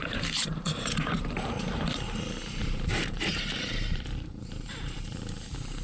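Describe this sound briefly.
Mother cat purring steadily close up while her kittens nurse.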